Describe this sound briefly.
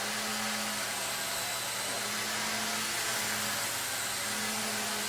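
Heli-Max Novus CX nano electric helicopter in flight, its small electric motors and counter-rotating main rotor blades whirring steadily with a hum that wavers in pitch.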